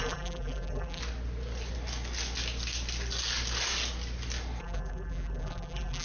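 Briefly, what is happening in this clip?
Foil trading-card pack wrappers being torn open and crinkled, with cards handled between tears.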